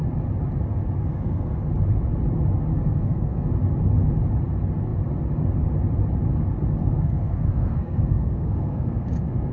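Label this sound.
car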